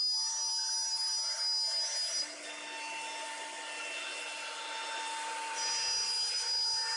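Four-spindle CNC nesting router cutting a fibreboard panel: the spindle's steady high whine over the noise of the bit cutting. It starts abruptly, eases off about two and a half seconds in and gets louder again about five and a half seconds in.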